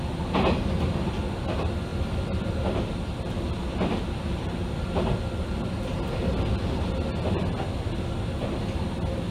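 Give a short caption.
Ibara Railway diesel railcar running, heard from inside the front car.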